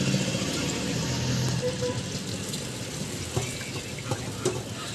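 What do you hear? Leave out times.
Food deep-frying in hot oil in a wire-basket fryer: a steady sizzle and bubbling. A few short metal clicks of the basket come as the food is lifted and handled.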